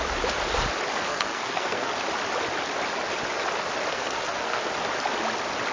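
Swollen shallow creek flowing steadily over its stony bed, with a few faint splashes of small dogs' paws wading through the water.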